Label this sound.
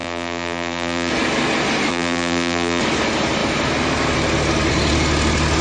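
diesel engine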